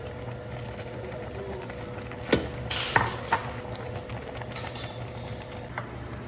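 Kitchen cookware clinking: a few sharp knocks of pots or lid about two and a half seconds in, the loudest in the middle, with a brief rustle between them and one lighter click near the end, over a steady low hum.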